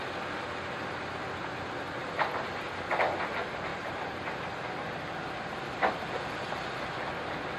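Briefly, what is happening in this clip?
Excavator diesel engine running steadily.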